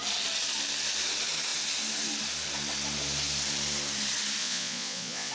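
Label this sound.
sizzling pan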